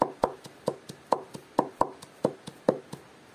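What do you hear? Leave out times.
A kitchen knife chopping vegetables on a cutting board.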